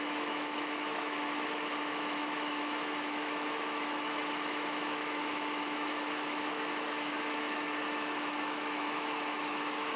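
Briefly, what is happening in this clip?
A steady mechanical whir with a constant hum, unchanging throughout.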